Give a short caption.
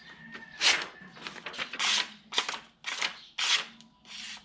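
A freshly stropped knife blade slicing through a sheet of paper.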